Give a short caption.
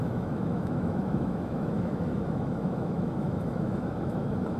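Steady, loud cabin noise inside a British Airways Airbus A380-841 on approach: the rumble of its Rolls-Royce Trent 900 engines and the rush of air over the fuselage, heard from a window seat by the wing.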